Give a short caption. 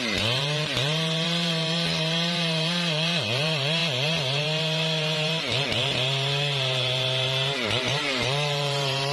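Husqvarna 3120 XP two-stroke chainsaw cutting through a rain tree trunk under load, its engine pitch dipping and recovering over and over.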